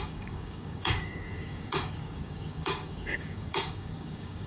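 Sharp ticks at an even pace, a little faster than one a second, each with a brief ring. About a second in, one tick is followed by a ringing, bell-like ding that fades over nearly a second.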